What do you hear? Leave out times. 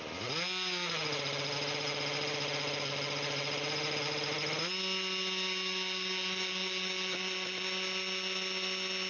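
OS .61SX two-stroke glow engine of a Baron α.60 model helicopter running after fifteen years unused.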